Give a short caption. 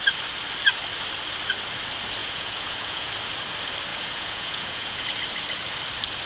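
Bald eagles at the nest giving scattered short, high chirps over a steady hiss.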